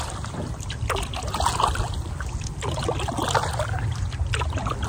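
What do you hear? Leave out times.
Canoe paddle dipping and pulling through calm river water, with drips, small splashes and occasional light knocks, over a steady low rumble.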